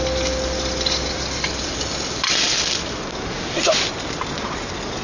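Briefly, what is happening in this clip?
Wood campfire crackling, a steady low hiss with scattered small pops.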